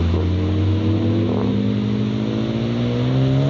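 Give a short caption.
Several cars accelerating away one after another, each engine note climbing in pitch as it pulls through the gears and dropping as the car passes, over the hiss of tyres on the wet road.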